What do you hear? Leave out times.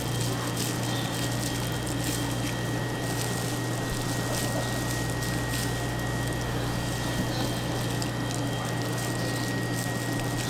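Steady low machine hum with an even rushing noise and a faint high whine above it.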